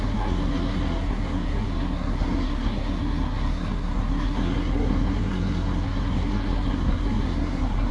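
BMW R 1250 GS Adventure's boxer-twin engine, fitted with an Akrapovič exhaust, running steadily at low revs as the bike rolls along at walking-to-jogging pace.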